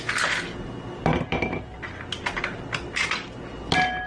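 Ice cubes dropped by hand into a stemmed glass wine glass, clinking against it several times. The loudest clink, about three and a half seconds in, leaves the glass ringing briefly, and there is short rustling between the clinks.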